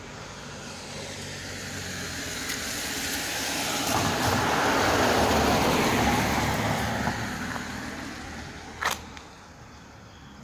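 Rushing noise of a passing vehicle that swells to a peak about halfway through and then fades away, with a short sharp squeak or click about eight and a half seconds in.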